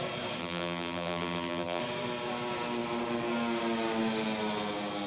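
The twin turboprop engines of a radio-controlled FMA IA 58 Pucará model in flight: a steady high turbine whine over a propeller drone. The drone sinks slightly in pitch through the middle as the aircraft flies past, and is loudest about three and a half seconds in.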